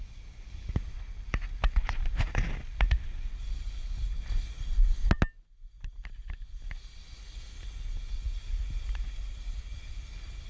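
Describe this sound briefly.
Wind buffeting an action camera's microphone while riding a mountain bike on asphalt, with a steady low rumble of tyres and air.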